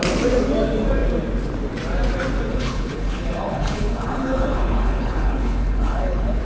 linz taubenmarkt - linz, taubenmarkt bei nacht
linz, taubenmarkt bei nacht